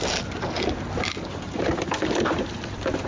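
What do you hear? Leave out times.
Goats crowding a wire-mesh fence and nibbling feed from a hand: a run of irregular clicks, knocks and rustling close by.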